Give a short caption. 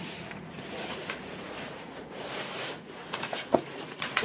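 Zipper on a fabric bag being pulled along, with rustling of the bag's fabric and a few sharp clicks as the bag is handled and packed.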